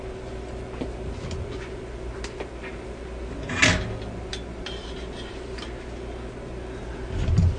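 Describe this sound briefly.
Hands handling wiring and small tools at a workbench.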